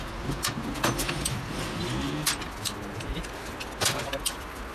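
Hand tools clinking and knocking against a diesel injection pump's metal housing and a steel workbench, about six sharp clinks spread unevenly, over a steady low rumble.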